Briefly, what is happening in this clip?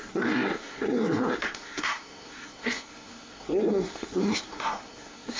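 Swedish Vallhund puppy play-growling in a rapid series of short growls while tugging and biting at a cloth.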